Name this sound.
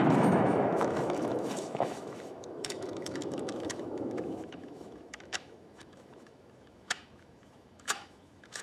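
rifle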